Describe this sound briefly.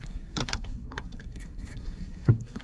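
Sounds aboard a small wooden outrigger fishing boat at sea.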